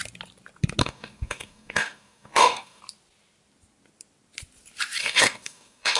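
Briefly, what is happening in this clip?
Slime being handled close up: sticky squishing, crackling and popping as it is pressed, poked and stretched.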